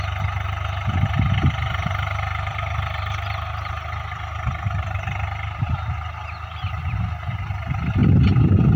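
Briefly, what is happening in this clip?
Swaraj 841 diesel tractor engine running steadily while pulling a seed drill.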